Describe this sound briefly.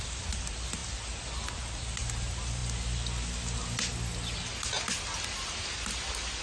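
Palmyra-fruit fritters deep-frying in oil in a steel wok over a rocket stove, with a steady low rumble under the frying. A handful of sharp clicks and pops come through it.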